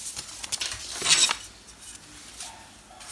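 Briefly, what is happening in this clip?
Sheets of paper being sliced with the sharpened edge of a knife made from a motorbike brake disc: a series of short rasping cuts and tears with quiet gaps between.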